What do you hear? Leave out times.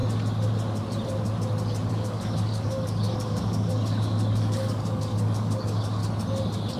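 Mid-morning park ambience: a steady low hum of distant traffic under a rapid, even ticking from a sprinkler, with the short twittering calls of swallows and house martins scattered through it.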